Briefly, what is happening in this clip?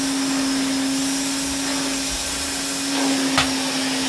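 Hoover Constellation 867a canister vacuum cleaner running steadily while vacuuming carpet, its motor giving a constant hum with one strong tone.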